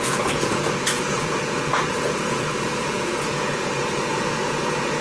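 Steady hum of a powered-up K40 CO2 laser cutter idling, its fans and power supply running, with a faint constant tone. A few faint clicks, and one sharper click about two seconds in.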